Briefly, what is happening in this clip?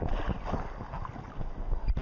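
Sea water splashing and sloshing around a swimmer.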